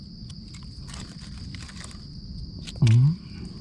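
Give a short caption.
Forest insects droning in one steady, high-pitched band, with faint crackles of leaf litter and twigs as a mushroom is plucked from the ground.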